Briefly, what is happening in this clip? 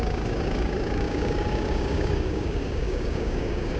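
Go-kart engine running hard, heard from the driver's seat.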